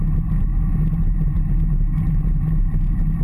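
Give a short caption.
Steady, loud wind rumble on the microphone of a camera riding on a moving road bike, mixed with road and tyre noise.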